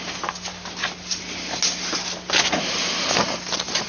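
Scattered light paper rustles and clicks of Bible pages being leafed through, over a steady low room hum.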